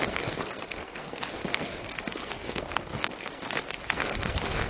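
Footsteps crunching through fresh, deep snow at a walking pace, about two steps a second.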